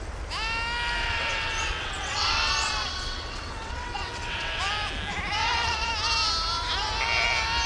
Riehl, Köln, Deutschland - flock of sheep
Köln, Riehl, Riehler Aue, meadow along river Rhein, a flock of sheep
(Sony PCM D50, Primo EM172)
Köln, Germany, 26 April